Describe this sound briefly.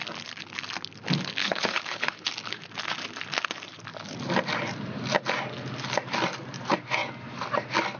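Kitchen knife slicing myoga (Japanese ginger buds) thinly on a wooden cutting board: a quick, uneven run of crisp cuts with the blade knocking on the board.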